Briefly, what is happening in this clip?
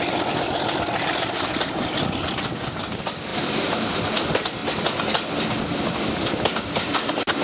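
Class 37/9 diesel locomotive 37906.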